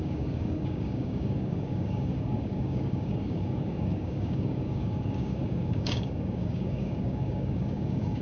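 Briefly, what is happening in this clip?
Steady low rumble of supermarket background noise.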